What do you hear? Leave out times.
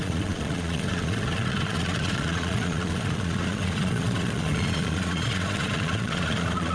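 Diesel-electric locomotive approaching at walking pace, its engine rumble growing steadily louder as it draws alongside, with a faint steady wheel squeal in the later part.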